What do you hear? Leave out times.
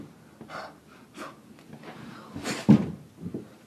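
A boy performing a Northern Shaolin Tan Tui form: short breathy puffs and swishes of movement.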